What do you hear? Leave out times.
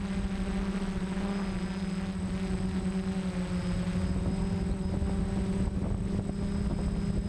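DJI Flame Wheel F550 hexacopter's electric motors and 10-inch propellers humming steadily in flight. The hum is picked up by the GoPro on board.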